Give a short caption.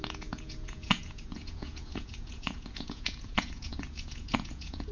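A cat licking and chewing a squeeze-tube cat treat right at a binaural microphone: many quick, irregular little mouth clicks and smacks.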